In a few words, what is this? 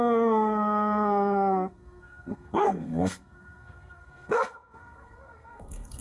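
dog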